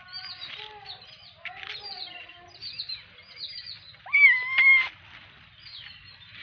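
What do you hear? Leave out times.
Kittens mewing and pulling at a rustling plastic bag of food.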